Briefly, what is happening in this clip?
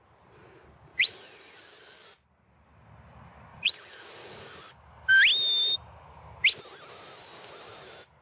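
Sheepdog handler's whistle commands to a working border collie.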